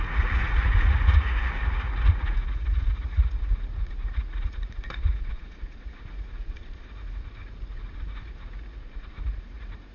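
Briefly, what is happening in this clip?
Wind rushing over the microphone of a camera on a moving mountain bike, a rumbling hiss.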